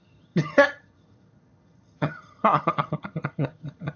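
A man laughing in a run of quick, rhythmic bursts, about five a second, that begins a little past two seconds in. A short single vocal burst, like a cough, comes about half a second in.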